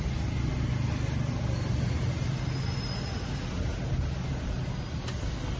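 Steady low rumble of road and engine noise from a Chery Tiggo 5x SUV on the move.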